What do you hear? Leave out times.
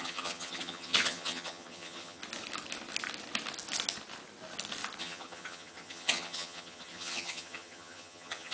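A thin transparent plastic dust bag crinkling and rustling as it is handled and pressed down inside a clear plastic container, with irregular crackles and a few sharp clicks.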